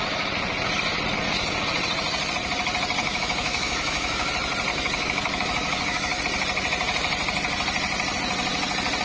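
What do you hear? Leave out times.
Homemade circular sawmill's large blade ripping an old mahogany log lengthwise, its driving engine running steadily under load beneath the blade's whine through the wood.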